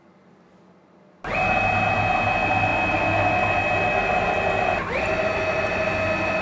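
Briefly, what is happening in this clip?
Nema 34 stepper motors driving a CNC mill's table along its ball screws at rapid traverse, a steady high whine made of several pitches.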